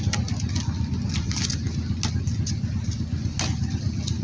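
A football kicked back and forth with bare feet: sharp knocks about two seconds and three and a half seconds in, with a few lighter ones, over a steady low rumble.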